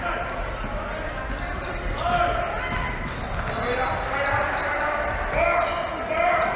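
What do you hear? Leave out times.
Basketball bouncing on a hardwood gym floor, with indistinct voices of players and spectators echoing in the large hall.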